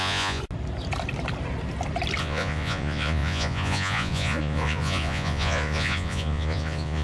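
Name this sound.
water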